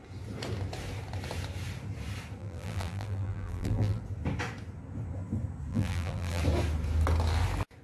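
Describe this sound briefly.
Handling noise from hands turning over burnt wires and a plastic wall-outlet frame: scattered clicks and rustles.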